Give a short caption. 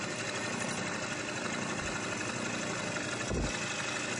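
Bridgeport milling machine spindle running.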